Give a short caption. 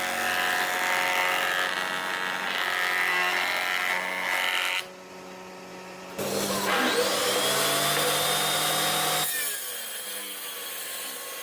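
Woodworking machines cutting old hardwood.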